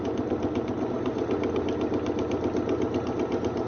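Domestic sewing machine free-motion stitching through freezer paper and batting, the needle running in a fast, very even rhythm. It is sewn without a stitch regulator, and the steady rhythm is the sign that the hand-controlled stitch length is even.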